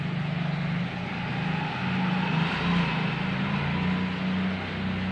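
Steady low engine hum that swells about halfway through and then eases off, with a faint higher whine rising over it as it swells.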